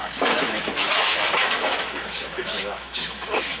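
Several sharp hits and thuds from a rough scuffle between two wrestlers, one of whom is being struck with a hand-held object, with shouting voices around them.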